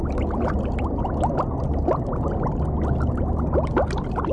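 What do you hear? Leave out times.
Underwater water ambience: continuous bubbling and gurgling, full of quick blips that rise in pitch, over a steady low rumble.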